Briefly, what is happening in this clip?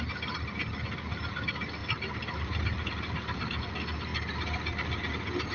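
Hind 999 combine harvester working under load as it cuts and threshes a standing grain crop: a steady din of engine and threshing machinery with a deep rumble underneath.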